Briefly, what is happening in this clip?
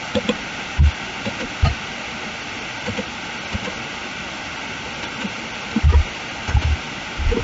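Steady hiss of an open narration microphone.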